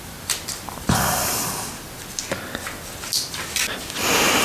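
Gloved hands handling masking tape on a drill bit: light clicks and taps, with two soft rushing hisses about a second long, one about a second in and one near the end.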